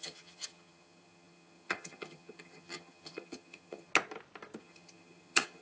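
Irregular sharp plastic clicks and taps as fingers work at a small action camera's battery cover, trying to open it. They start about two seconds in, with two louder clicks in the second half.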